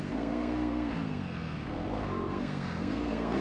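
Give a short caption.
Yamaha YZ250F four-stroke single-cylinder dirt bike engine, heard from on the bike as it is ridden hard. The revs keep climbing and dropping with throttle and gear changes.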